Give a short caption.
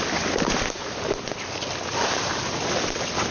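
Footsteps pushing through dense woodland undergrowth: leaves and brush rustling, with twigs snapping underfoot.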